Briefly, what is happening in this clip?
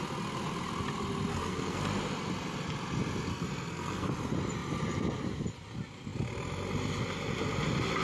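JCB backhoe loader's diesel engine running under load as its front bucket pushes soil and gravel.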